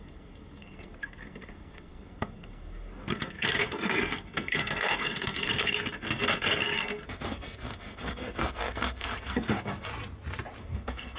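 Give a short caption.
Serrated bread knife sawing through a small whole-wheat loaf on a wooden cutting board, in repeated back-and-forth strokes.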